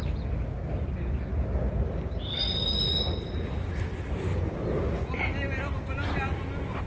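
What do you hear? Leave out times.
Open-air football pitch ambience: faint distant players' voices over a steady low rumble of wind on the phone microphone.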